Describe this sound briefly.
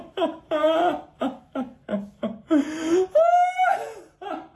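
A man laughing heartily in a run of short bursts.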